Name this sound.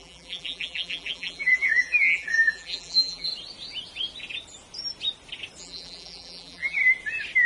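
bird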